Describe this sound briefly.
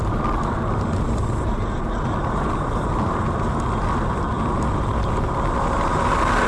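Dashcam recording of a car driving: steady engine and road noise heard from inside the cabin.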